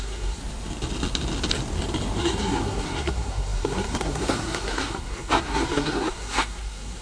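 Close-miked fingernails scratching and rubbing on a small wooden box, with a few sharp clicks or taps near the end.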